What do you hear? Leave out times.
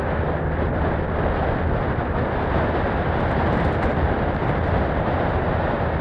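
Daihatsu Feroza 4x4's four-cylinder engine droning at a steady cruising speed, with tyre noise on a gravel road.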